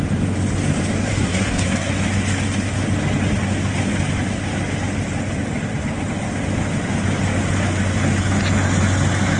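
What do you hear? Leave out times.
Kubota rice combine harvester at work, its diesel engine running with a steady low hum under the broad noise of its cutting and threshing machinery as it harvests standing rice.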